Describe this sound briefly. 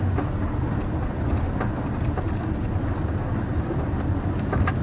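Inside the cabin of a 2020 Toyota RAV4 driving on a dirt desert trail: a steady low rumble of engine and tyres.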